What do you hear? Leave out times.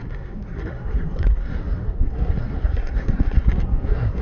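Bicycle riding on asphalt.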